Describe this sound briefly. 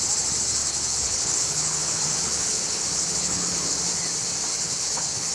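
A steady, unbroken chorus of cicadas singing, high-pitched and constant.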